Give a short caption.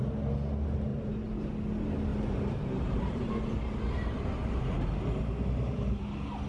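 Heuliez GX 317 city bus heard from inside the cabin: its Iveco Cursor 8 (F2B) diesel engine running under way through the ZF automatic gearbox.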